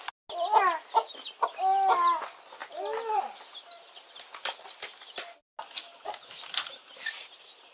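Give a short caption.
A hen clucking and calling.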